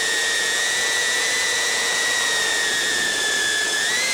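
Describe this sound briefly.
Tiny FPV whoop drone's motors and propellers whining loudly: several close high tones that rise and fall together with the throttle.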